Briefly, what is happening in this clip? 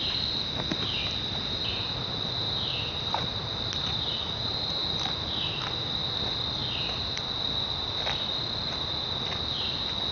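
Insect chorus: a steady high-pitched trill.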